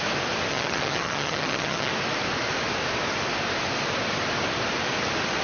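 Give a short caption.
Heavy downpour hissing steadily during a thunderstorm.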